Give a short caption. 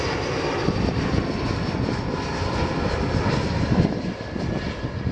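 Turbofan engines of a Royal Jordanian Embraer regional jet on landing approach.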